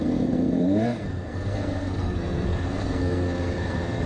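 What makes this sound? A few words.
dirt bike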